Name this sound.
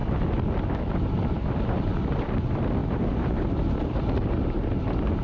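wind noise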